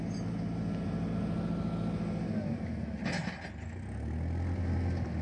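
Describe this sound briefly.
Diesel engine of a backhoe loader running steadily, its pitch stepping up and down a few times.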